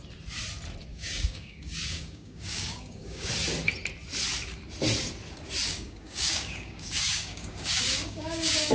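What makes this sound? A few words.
breathing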